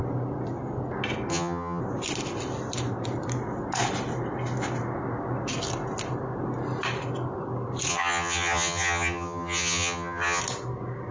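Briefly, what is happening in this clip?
Wooden chopsticks clicking and tapping against a nonstick frying pan, with parchment-paper parcels of grilled fish cake crinkling as they are lifted out onto a plate.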